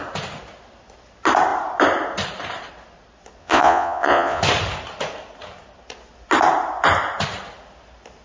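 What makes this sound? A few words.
table tennis ball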